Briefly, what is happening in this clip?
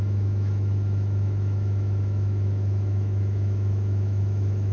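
Steady, unchanging low mechanical hum with a few faint higher tones above it.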